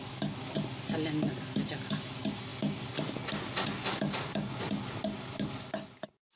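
Wooden pestle pounding green chillies and ginger into a paste in a wooden mortar, in steady knocks about three a second. The knocking stops abruptly about five and a half seconds in. After a moment of silence, a rising frying hiss of onions browning in oil follows.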